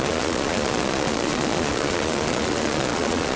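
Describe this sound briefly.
Fireworks firing in a continuous barrage, so loud and dense that the bangs and crackling merge into one unbroken wall of noise with no single report standing out.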